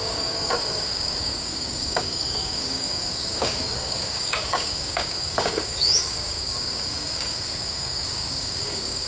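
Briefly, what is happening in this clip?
Steady high-pitched insect chorus of crickets or cicadas.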